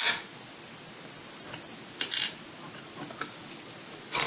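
Brief clicks and taps of small brass padlock parts being handled while the lock is taken apart: a sharp click at the start, a fainter one a little past two seconds in, and a quick pair near the end.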